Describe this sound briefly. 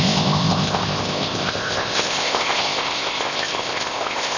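Chicken pieces coated in crushed cornflakes deep-frying in hot oil, a steady bubbling sizzle with many fine crackles.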